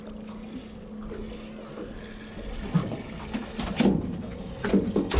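Snapper splashing at the surface as it is lifted out by the line, then several sharp knocks and low thumps as it flaps on the boat's aluminium checker-plate deck, coming faster near the end.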